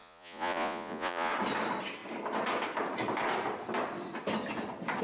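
Steel lifting chain rattling and clanking, with several sharp knocks, as a submersible sewage pump is lowered and handled on its chain inside a plastic pumping-station tank.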